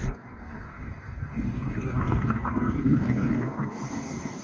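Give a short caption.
Scuba diver breathing underwater through a regulator: a short hiss on each inhale.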